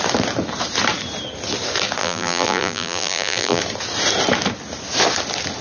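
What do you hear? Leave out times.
Footsteps through forest undergrowth: faint, irregular rustling and crackling of leaves and twigs.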